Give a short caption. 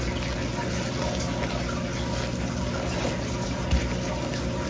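Steady rush of running tap water, with a low steady hum underneath.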